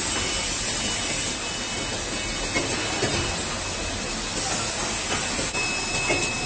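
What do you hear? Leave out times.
Steady hissing drone of plastic injection molding and automated spoon folding and packing machinery running.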